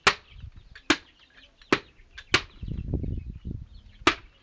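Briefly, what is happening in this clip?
Repeated sharp chopping blows of a blade striking down onto wood.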